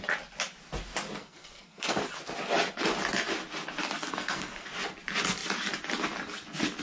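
Rustling, scuffing and irregular light knocks as a padded liner is pushed and worked into an inline skate's plastic shell, busiest in the middle of the stretch.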